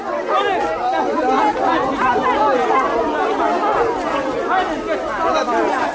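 Many people talking at once: a steady babble of overlapping adult voices from a crowd on foot.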